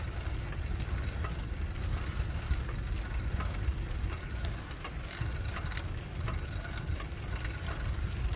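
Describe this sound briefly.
Low steady rumble of a slow-moving vehicle running alongside, with many faint light ticks scattered throughout.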